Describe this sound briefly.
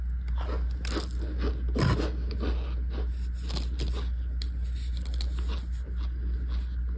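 Compressed cornstarch chunks crunching.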